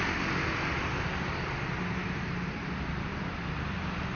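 Steady road traffic passing close by: a stream of scooters and motorcycles with a few cars and minibuses, engines running and tyres hissing on the wet asphalt.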